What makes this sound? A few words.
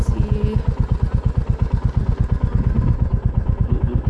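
motorcycle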